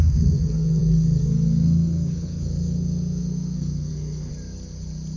新庄隧道, Shitan Township - motorcycle
Near the tunnel entrance, Next to the road, Holiday early morning, Very heavy locomotives on this highway, Cicadas call, Binaural recordings, Sony PCM D100+ Soundman OKM II
Shitan Township, Miaoli County, Taiwan, 24 September 2017